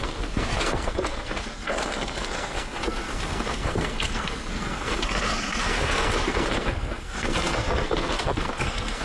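Downhill mountain bike running over rough trail: wind buffeting the microphone as a steady low rumble, with tyres on dirt and the bike rattling in many sharp knocks.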